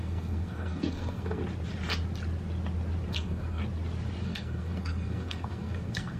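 A person biting and chewing kernels of sweet corn off the cob, close to the microphone, with soft crunches and mouth clicks about once a second. A steady low hum runs underneath.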